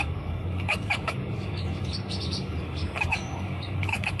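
Domestic cat chattering: short runs of rapid staccato clicks and chirps in a few separate bursts. This is the 'ekekek' sound cats make when they watch prey such as a bird or insect that they cannot reach.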